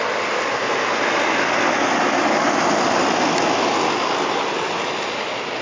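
Outdoor air-conditioner condenser units running: a steady fan rush with a faint low hum, growing louder toward the middle and then fading away.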